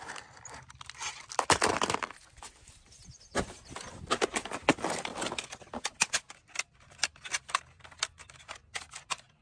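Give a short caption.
Irregular plastic clicks, knocks and rattles with brief rubbing, from a toy RC car and its steering-wheel remote being handled.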